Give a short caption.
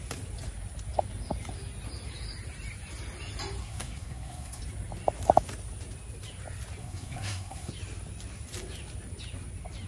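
Farmyard ambience: a steady low rumble with goats cropping greens in many short tearing clicks, and a few brief bird calls.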